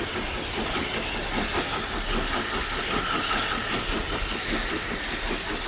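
Steam locomotive working toward the station under steam, a steady train sound with a dense, fast beat.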